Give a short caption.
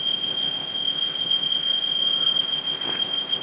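Nocturnal cicada singing: one continuous high-pitched tone.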